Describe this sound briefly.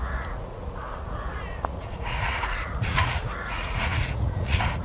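Crows cawing.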